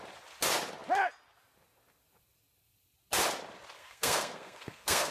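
Five semi-automatic rifle shots from a scoped AR-style 3-gun rifle: two about three quarters of a second apart, a pause of about two and a half seconds, then three about a second apart. A short pitched ring follows the second and last shots about half a second later, from a distant steel target being hit.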